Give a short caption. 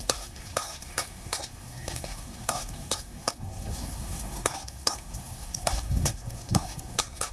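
Metal spatula scraping and clinking against a metal wok as chopped garlic is stirred in sizzling oil.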